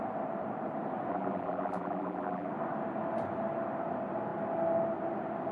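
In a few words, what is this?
ambience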